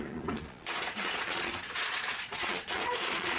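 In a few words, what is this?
plastic bag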